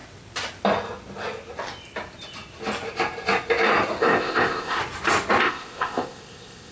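Thin wooden strips knocked and rubbed against each other as they are handled: a string of irregular light clatters and scrapes, loudest about three and a half seconds in.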